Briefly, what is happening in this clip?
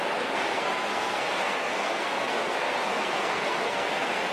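Heavy rain falling, a steady, even rush of water with no let-up.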